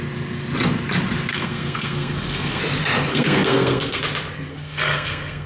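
Elevator car doors sliding shut on a modernized Haughton traction elevator: a few light clicks, then the doors run closed with the loudest rush and thud a little past the middle. A steady low hum follows as the car sets off down.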